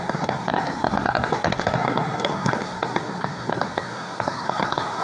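Aerial fireworks bursting overhead, with many sharp crackling pops every second, irregular and densely packed.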